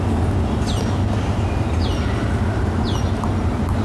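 Three faint high chirps, each sliding quickly down in pitch, over a low steady room hum, with a few soft ticks.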